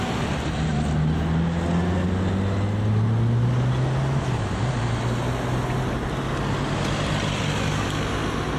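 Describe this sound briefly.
Road traffic: a line of cars driving past close by one after another, engines rising in pitch as they pull away, over a steady hiss of tyres on the road.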